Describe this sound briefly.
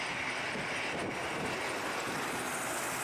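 Airbus A320-214's two CFM56 turbofan engines running at low taxi power as the airliner taxis: a steady jet rumble with a high fan whine over it.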